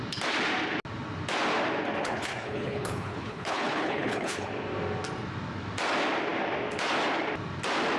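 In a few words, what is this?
rifle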